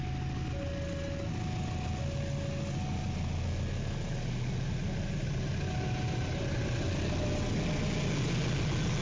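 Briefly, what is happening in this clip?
Diesel locomotive and passenger train passing close by.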